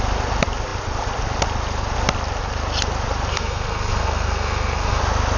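Steady rushing noise of shallow river water running over gravel, with a low rumble underneath, broken by five sharp clicks in the first four seconds.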